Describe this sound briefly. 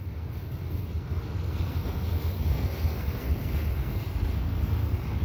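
Double-stack container cars of a CPKC freight train rolling past, a steady low rumble of steel wheels on rail.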